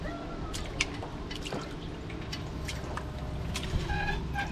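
Lake water sloshing and dripping around a wire-mesh fish basket hung at a boat's side, with scattered small clicks. A few short high tones sound about four seconds in.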